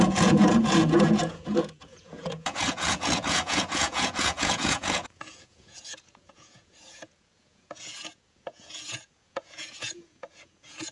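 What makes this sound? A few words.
hand tool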